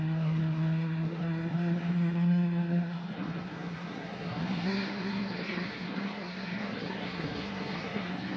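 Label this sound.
jet engine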